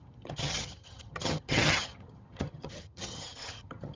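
Short, irregular scraping and rattling noises, the loudest about two seconds in, as lug nuts are worked off a car wheel by hand.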